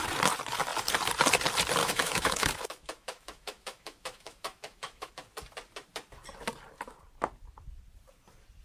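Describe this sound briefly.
Wire whisk beating butter into egg batter in a plastic bowl: runs of rapid clicking strokes.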